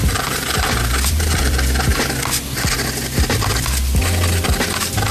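Soft fine nib of a Platinum 3776 fountain pen scratching across paper in quick, irregular strokes as fast handwriting is done; the nib is really scratchy. A low hum lies underneath.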